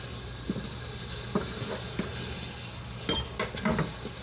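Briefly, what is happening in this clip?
Steady faint sizzling hiss of water at a rolling boil in a toy electric oven, close to boiling over. Over it, light clicks and scrapes of a kitchen knife on a wooden cutting board and a plastic measuring spoon as chopped mushrooms are scooped.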